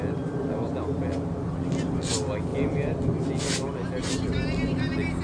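Indistinct voices of players on a cricket field over a steady low hum.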